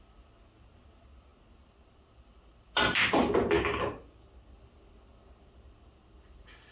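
Pool shot: the cue tip strikes the cue ball about two and a half seconds in, followed at once by a quick run of hard clicks over about a second as the balls collide and come off the cushions.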